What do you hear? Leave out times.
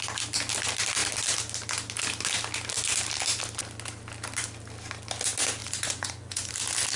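A clear plastic cake bag crinkling and rustling as a cake is slid into it and the top gathered and twisted closed.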